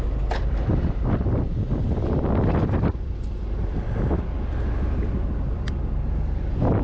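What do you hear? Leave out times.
Small fishing boat's engine running under way, a steady hum under wind buffeting the microphone and water rushing past the hull.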